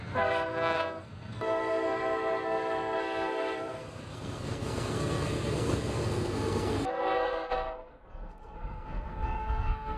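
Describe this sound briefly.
A string of diesel locomotive air horns from several passing freight trains, cut one after another.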